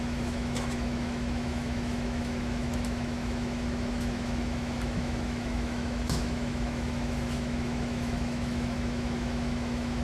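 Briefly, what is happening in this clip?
A steady low hum of a machine runs throughout. Over it come knocks from filleting a fish on a plastic cutting board.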